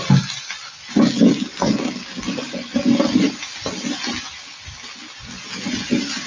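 A knock at the start, then a spatula stirring and turning a heap of raw chayote strips in a wide pan, with irregular scraping and shuffling that comes and goes.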